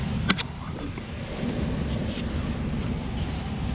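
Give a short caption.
An engine runs steadily throughout.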